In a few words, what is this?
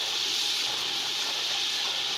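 sizzling oil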